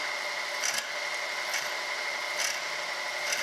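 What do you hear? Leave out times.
Slitting saw on a vertical milling machine cutting a screwdriver slot in a screw head.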